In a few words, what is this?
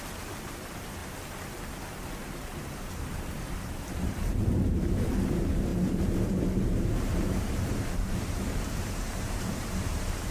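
thunderstorm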